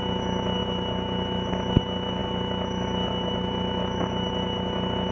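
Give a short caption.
Slingsby T67 Firefly's piston engine and propeller droning steadily in flight, heard inside the cockpit.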